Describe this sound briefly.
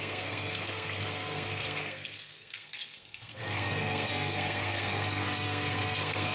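Electric jet pump (high-pressure washer) motor running with a steady hum, with water hissing from the spray gun onto the AC outdoor unit's coil.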